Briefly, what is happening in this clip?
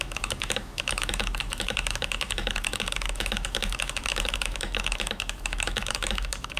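Keystrokes on a Keychron K6 mechanical keyboard fitted with SP-Star Purple switches lubed with 205g0, with stock stabilizers lubed and tuned. A few separate keystrokes come first.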